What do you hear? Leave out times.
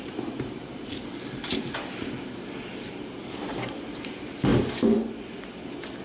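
Small sheet-steel forge box, lined with ceramic fiber blanket, handled on a wooden workbench: light taps and rustling.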